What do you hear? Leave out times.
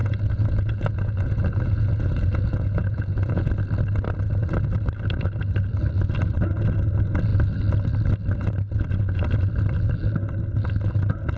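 Mountain bike riding over gravel and dirt trail: a steady low rumble of tyres on loose ground mixed with wind buffeting the camera microphone, with occasional sharp clicks and rattles from the bike.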